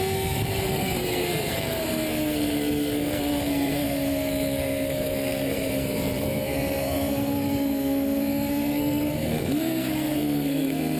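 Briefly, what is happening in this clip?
Yamaha FZR400RR 3TJ's inline-four racing engine heard onboard at high revs.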